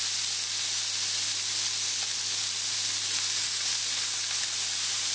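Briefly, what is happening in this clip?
Thin beef steaks searing in a very hot frying pan: a loud, steady sizzle that keeps up without a break.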